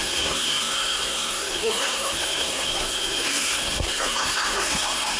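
Robot vacuum cleaner running: a steady whine and hiss from its motor and brushes, with a few sharp knocks about three and a half seconds in.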